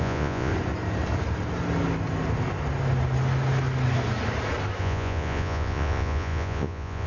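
Volvo double-decker bus running under way, heard from inside the lower-deck cabin: a steady drone of engine and road noise whose engine note rises, then drops and settles lower about halfway through.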